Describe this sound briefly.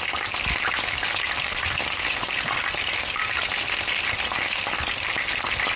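Oil sizzling steadily with many small crackling pops: food deep-frying.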